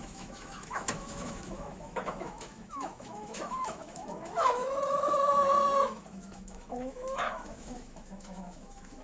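Chickens clucking, with one long, loud call held for about a second and a half about four and a half seconds in.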